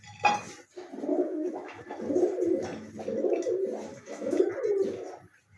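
Pigeons cooing: a run of low, warbling coos in several swells for about four and a half seconds, after a single sharp tap about half a second in.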